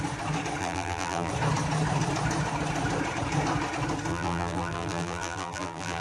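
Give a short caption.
SMT pick-and-place machine running a placement cycle, its head shuttling rapidly over the circuit board.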